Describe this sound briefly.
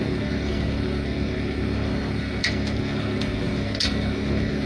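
Scattered metal clicks and clinks as a tricycle's rear wheel and its fittings are handled and fitted at the frame's rear dropout.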